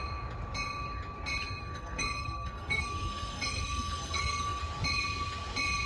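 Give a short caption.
Railroad grade-crossing bells dinging in a quick, even repeat while a train approaches.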